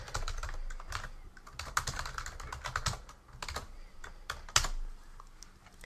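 Typing on a computer keyboard: an irregular run of key clicks, with a short pause about halfway through.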